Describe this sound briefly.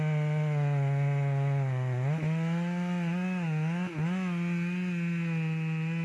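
Two-stroke chainsaw running at full throttle, cutting into the trunk of a lodgepole pine in a felling cut. The engine note sags and recovers several times as the bar loads up in the wood.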